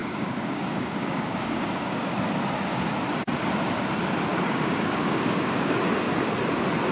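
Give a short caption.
Brown floodwater rushing and pouring over a concrete edge in a steady, loud roar of water.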